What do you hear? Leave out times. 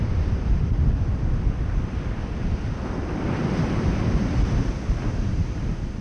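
Ocean surf: small waves breaking and washing up a sandy beach, with wind rumbling on the microphone.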